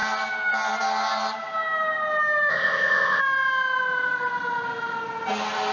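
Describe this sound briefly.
FDNY fire engine's air horn blaring a steady chord.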